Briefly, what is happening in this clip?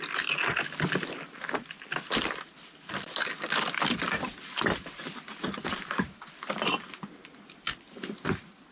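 Footsteps on loose lava-rock rubble: irregular crunches and clinks of shifting stones, with some scraping.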